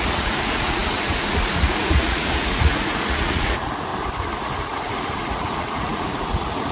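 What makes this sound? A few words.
creek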